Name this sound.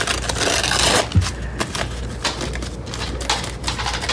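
tissue paper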